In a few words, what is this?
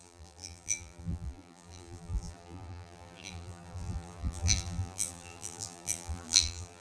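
fork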